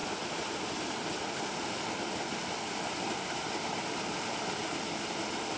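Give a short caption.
Steady rush of water pouring over a spillway.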